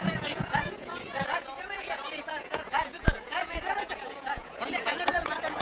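Overlapping chatter of several people talking at once in a room, with a few low knocks and one sharp knock about three seconds in.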